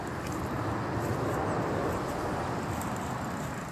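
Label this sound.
wind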